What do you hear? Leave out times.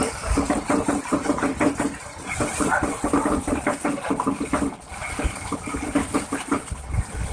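Liquid bubbling and sizzling in a nonstick pot on a gas stove, with a wooden spatula stirring and scraping ground spices into it and now and then tapping against the pot.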